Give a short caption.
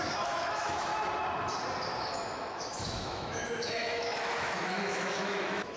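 Basketball game sound on a hardwood court: the ball bouncing as it is dribbled, with voices calling out throughout.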